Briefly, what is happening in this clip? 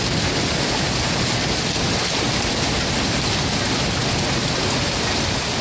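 Heavy monsoon rain pouring down steadily.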